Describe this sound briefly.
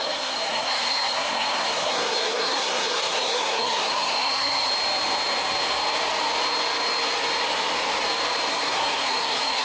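Vacuum cleaner running steadily with a high whine, its floor nozzle drawn over a tiled floor picking up dry dust and debris.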